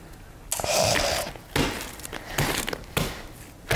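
Sticky pink fluffy slime made of glue, shaving cream and liquid starch, stretched and pressed by hand. There is a squish about a second in, then four sharp pops as the slime pulls apart and sticks. The slime is still sticky because the starch activator has not yet mixed through it.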